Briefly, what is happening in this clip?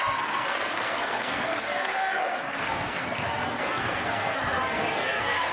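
Basketball game sounds in a gym: a ball bouncing on the hardwood court and sneakers squeaking, over a steady hubbub of voices from players and spectators.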